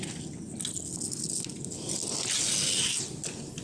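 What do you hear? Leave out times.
Baitcasting reel and rod being handled.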